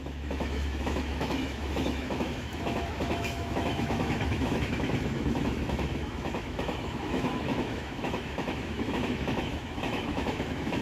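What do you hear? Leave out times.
Express train with a WAG-9HC electric locomotive passing at speed.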